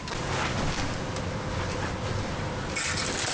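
Hands handling a foil-covered sculpture: faint rustling and a few light clicks, then a louder stretch of crinkling near the end.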